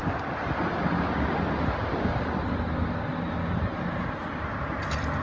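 Steady low engine drone of distant heavy machinery or traffic, heard over an even hiss of wind and moving river water.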